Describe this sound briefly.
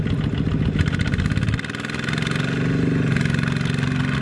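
Single-cylinder diesel engine of a two-wheel walking tractor running under load as it hauls a loaded trailer.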